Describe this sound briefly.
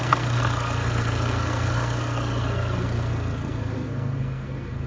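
Renault Megane's 1.4-litre K4J 16-valve four-cylinder petrol engine idling steadily, with a few light clicks. The seller notes that the idle speed wanders.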